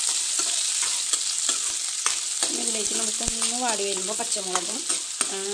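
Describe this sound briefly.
Coconut bits and whole shallots sizzling in hot coconut oil in a stainless-steel kadai, with a steel spoon scraping and clicking against the pan as they are stirred. The sizzle starts loud at once and eases a little as it goes on.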